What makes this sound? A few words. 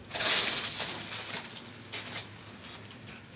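fabric rustling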